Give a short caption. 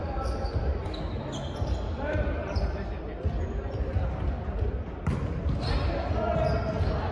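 Volleyball bouncing and being struck, short sharp knocks on a hardwood gym floor, among players' indistinct chatter, all echoing in a large gymnasium.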